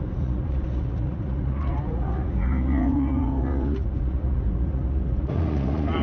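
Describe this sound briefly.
Steady low hum and rumble of a car's engine and cabin, heard from inside the vehicle, with bits of quiet talk and voices now and then.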